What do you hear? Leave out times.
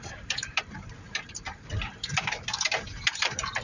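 Truck cab rattling and clicking irregularly as it drives over a rough dirt track, with a steady low engine rumble underneath.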